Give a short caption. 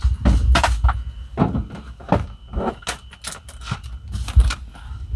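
Irregular thumps and knocks as a soft-sided suitcase is lifted, shifted and pushed into place on a folded-down bench seat inside a van, with rustling handling noise.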